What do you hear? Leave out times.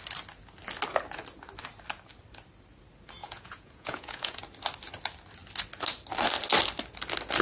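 Clear cellophane wrap being torn and peeled off a cardboard perfume box. A few scattered crinkles and taps come first.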